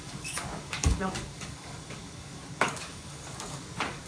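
A single heavy, dull thump on a wooden floor about a second in, with lighter knocks and scuffs before and after it as a puppy and a person move about on the boards.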